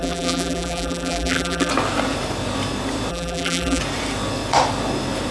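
Light, scattered clicks and scrapes of a wooden spatula spreading whipped cream in a foil-lined pan, with one sharper tap about four and a half seconds in.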